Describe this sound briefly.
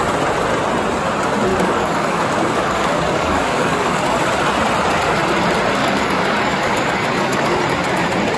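Gauge 1 live-steam model of BR Standard 9F 92220 Evening Star running steadily with a train of wagons: a fast, even rattle of exhaust beats and wheels on the track.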